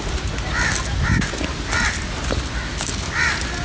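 Crows cawing faintly, several short calls spread through a few seconds, with a single low thump about one and a half seconds in.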